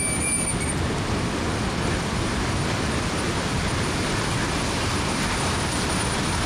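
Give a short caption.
Steady rushing of water from a forest stream and waterfall flow, an unbroken wash of noise.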